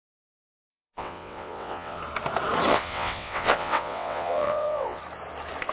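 About a second of dead silence, then skateboard wheels rolling on concrete with several sharp clacks of the board, and a brief voice call about four and a half seconds in.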